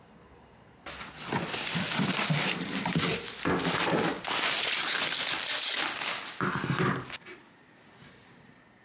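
Packaging crinkling and rustling as it is handled. It starts suddenly about a second in, goes on in irregular crackly bursts for about six seconds, and stops near the end.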